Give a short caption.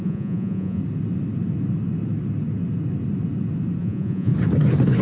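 Steady low rumble.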